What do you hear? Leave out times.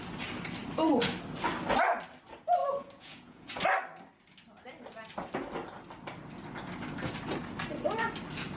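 Several huskies whining, yipping and barking, excited while waiting to be fed. The short cries bend up and down in pitch and come in bouts.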